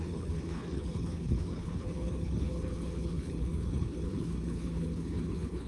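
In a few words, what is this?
excavator engine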